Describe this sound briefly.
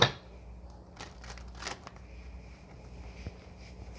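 Tarot cards being gathered and handled on a tabletop.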